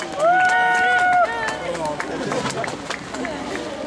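Footballers' voices on the pitch: a loud, long held shout starting about half a second in and lasting about a second, then scattered, fainter calls.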